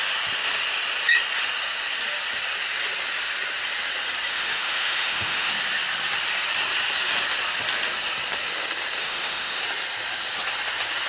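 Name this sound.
model train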